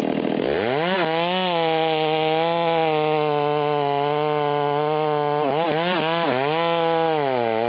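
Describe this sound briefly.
Large two-stroke chainsaw cutting into a big tree trunk at full throttle. The engine note sags and revs back up several times as the cut is worked.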